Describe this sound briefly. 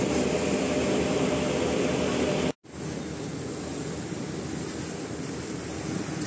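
Steady drone and rush of the passenger ship KM Wilis under way at sea, engines running.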